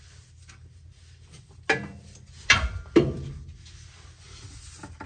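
A few brief knocks and rattles as hands and a tool work against a metal transmission pan, the loudest about two and a half seconds in, over quiet room tone.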